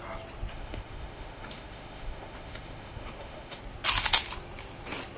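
Close eating sounds: quiet chewing, then a loud crunch about four seconds in as a bite is snapped off a crisp white kerupuk cracker, followed by a smaller crunch as it is chewed.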